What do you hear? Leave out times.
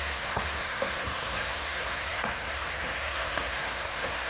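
Ground turkey with onion, garlic and mushroom sizzling steadily in a stainless steel pot as it browns. A wooden spoon stirs it, knocking sharply against the pot several times.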